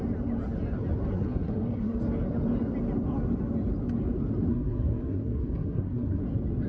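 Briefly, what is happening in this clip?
Cabin noise of a Boeing 737-700 on its takeoff roll: the CFM56-7B engines at takeoff thrust and a loud, steady low rumble heard from inside the cabin.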